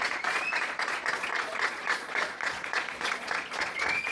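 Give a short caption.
Many people clapping hands, dense and sharp, with a few short high cheering calls over it.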